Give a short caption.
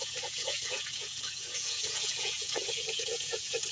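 A whole eel deep-frying in hot oil in a wok, sizzling loudly and steadily with crackling pops.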